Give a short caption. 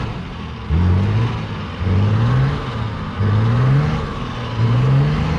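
Nissan GQ Patrol's turbo TD42 diesel engine labouring up a rutted climb, held at steady revs in stretches.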